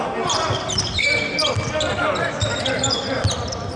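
Live court sound in an empty basketball arena: a basketball bouncing on the hardwood in a few dull thumps under a second apart, a brief high squeak about a second in, and scattered knocks and faint shouts from the players on court.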